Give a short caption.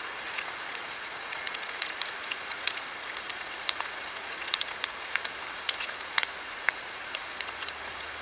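Steady hiss from a trail camera's microphone, with scattered faint ticks and crackles at irregular intervals.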